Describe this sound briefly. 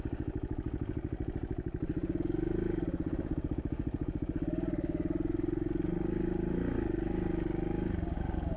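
Suzuki DR200's single-cylinder four-stroke engine running while riding, the revs rising and falling with the throttle.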